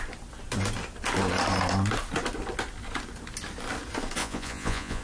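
Plastic clicking and clattering as the flexible hose of a Hoover Empower upright vacuum is handled and unclipped from the machine, with the vacuum switched off. A louder stretch of rubbing and clatter comes about one and a half seconds in.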